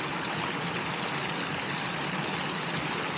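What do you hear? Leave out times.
Plaza fountain, water jets pouring from a stone wall into a basin: a steady, even rush of splashing water.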